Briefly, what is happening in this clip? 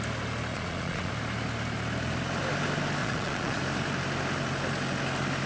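A four-wheel-drive's engine idling steadily.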